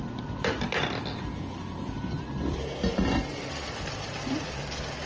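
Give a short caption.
Two sharp clinks of a heavy lid on an enamelled cast-iron braiser.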